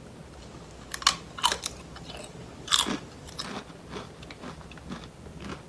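A person biting into and chewing a ridged barbecue-flavour Ruffles potato chip: a string of crisp, irregular crunches, the loudest about a second in and again about three seconds in, then smaller ones.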